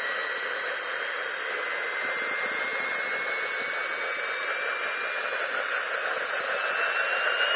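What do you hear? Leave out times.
JetCat PTH-2 model turboshaft turbine of a Vario Alouette II RC helicopter running on the ground: a jet whine over a steady hiss. The whine rises slowly in pitch.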